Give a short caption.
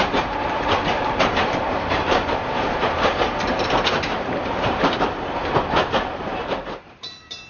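Heritage electric tram running on its line: a dense rumble and clatter of wheels on rail with a steady whine from the motors and gears, heard from on board.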